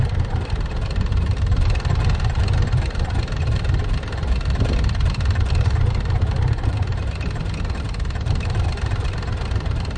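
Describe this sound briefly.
Boat engine running steadily at slow trolling speed, a low drone with a faint steady whine above it.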